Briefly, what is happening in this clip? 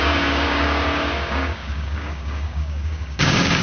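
Drag racing cars accelerating hard down the strip, their engines revving up through gear changes and fading as they pull away.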